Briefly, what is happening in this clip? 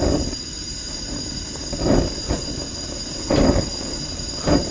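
Portable butane gas stove burner running with a steady low rumbling hiss while a marshmallow is toasted over its flame.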